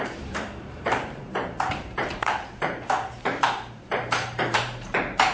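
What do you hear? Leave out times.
Table tennis rally.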